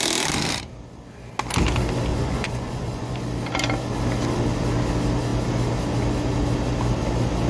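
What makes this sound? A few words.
impact wrench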